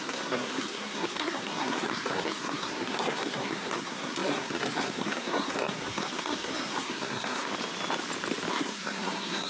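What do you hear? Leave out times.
A horse being ridden through tall pasture grass: a steady run of soft, irregular hoof falls on turf mixed with grass rustling against its legs.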